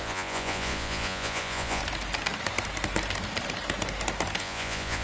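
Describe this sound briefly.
HO-scale Twilight Express model cars rolling past on KATO Unitrack: a steady rattle of small metal wheels on the rails with many quick clicks over the rail joints.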